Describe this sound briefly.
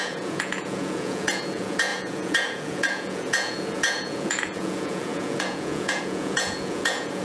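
Blacksmith's hand hammer forging a red-hot steel blade on an anvil.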